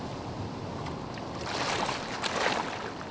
Soundscapes > Nature
Beach CloseUp XY MN
Tascam dr-100mkiii Rhode mono mic